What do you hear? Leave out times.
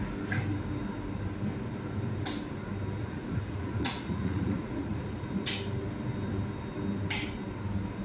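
Steady hum of commercial bakery machinery.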